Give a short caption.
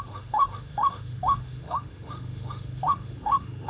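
White-breasted waterhen calling.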